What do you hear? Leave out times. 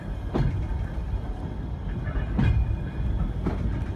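Rumble and rattle of an LMS brake van running along jointed track.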